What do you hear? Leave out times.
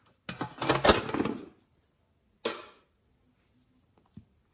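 Hands handling plastic makeup packaging and containers: rustling, clicks and taps in three bursts, with silent stretches between.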